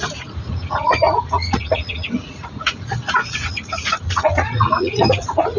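Backyard chickens clucking in short, scattered calls, with a few sharp taps between them.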